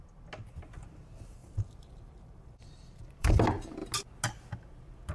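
Metal exhaust parts and hand tools being handled on a workbench: scattered light taps and clicks, with one short clatter of knocks a little past halfway through, the loudest sound.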